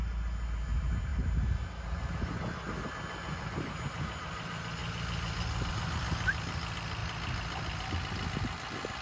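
Ford F-350 Super Duty dump truck's engine idling while its dump bed is tipped up on the hoist. A steady low hum gives way about one and a half seconds in to a busier whirring with scattered knocks, which eases off near the end.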